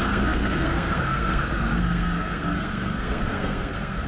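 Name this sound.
vehicle engine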